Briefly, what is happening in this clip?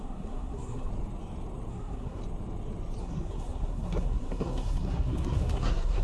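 Car driving on a snowy road, recorded by its dash cam inside the cabin: a steady low rumble of tyres and engine.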